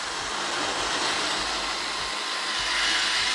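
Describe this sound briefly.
Cordless drill boring a hole through the griddle's sheet-metal side shelf.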